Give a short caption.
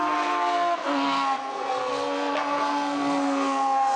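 Several touring race cars' engines accelerating through a corner and passing one after another, their overlapping notes rising and falling in pitch as they rev up and shift through the gears.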